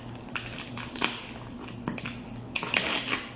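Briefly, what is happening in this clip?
Cardboard box being cut open with a knife along its taped seams and its flaps pulled apart: irregular scraping, cracking and tearing of cardboard and packing tape.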